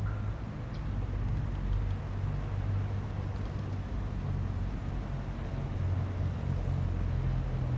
San Martin, Tacna, Peru - No Church bells
Crossing the border between Chile and Peru by night, arriving early in Tacna. Passing my time at the square in front of the church, recording the morning - a city waking up.
7 January 2018, ~06:00